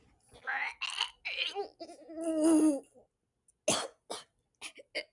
Speech > Solo speech
dude, idk im trying to make some baby vomiting or some disgusting sounds also there were no babies included in this recording